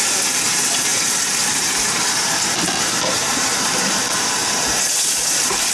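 Kitchen tap running into a stainless steel bowl in the sink, a steady splashing hiss that grows louder about five seconds in. A few light knocks come about halfway through.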